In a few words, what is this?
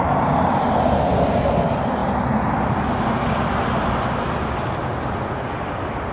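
jet airliner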